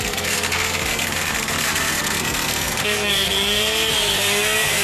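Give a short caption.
Loud, steady motor-vehicle noise, typical of a car running hard at a car-show drifting display.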